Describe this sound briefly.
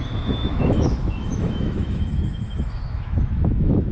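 Loud, gusty low rumble of wind on the microphone.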